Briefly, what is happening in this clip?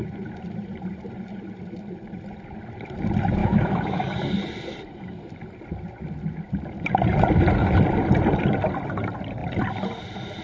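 Scuba diver breathing through a regulator underwater.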